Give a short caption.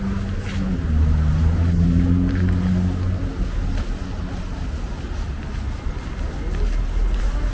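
Road traffic on a city street: a steady rumble of passing cars.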